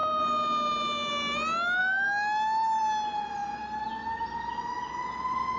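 Fire truck siren wailing: its pitch dips a little, glides up about one and a half seconds in, then keeps climbing slowly, over low street and engine noise.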